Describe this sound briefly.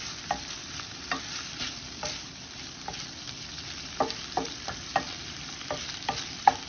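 Salmon pieces and bok choy sizzling in a frying pan with a steady hiss.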